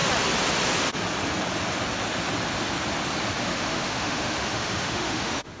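Waterfall pouring over a sloping rock face: a steady, dense rush of falling water. It steps down slightly about half a second in and drops away suddenly near the end.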